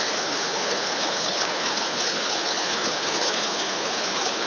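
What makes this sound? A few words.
fireworks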